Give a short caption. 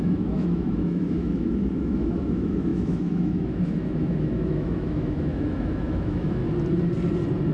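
Forced-air torpedo heater running with a steady, unbroken roar, its burner and fan sound low and even.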